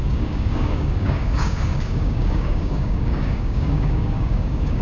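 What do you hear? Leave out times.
Taiwan Railways local electric train running along the line: a steady low rumble with a few sharp clicks now and then.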